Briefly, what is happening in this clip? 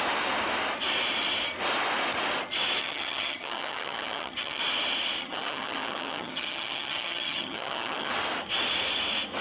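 F-16 pilot's heavy, rapid breathing in his oxygen mask, picked up by the mask microphone over the cockpit intercom.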